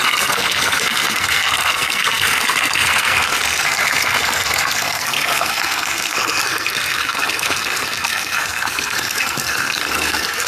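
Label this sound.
pouring water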